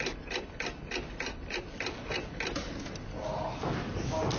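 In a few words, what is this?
clock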